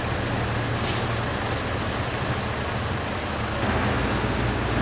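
Slow road traffic: car engines running at low speed with a steady low hum, a little louder about four seconds in.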